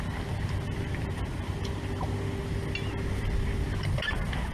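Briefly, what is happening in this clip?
Motorguide electric trolling motor running, a steady low hum, with a few sharp clicks around the boat.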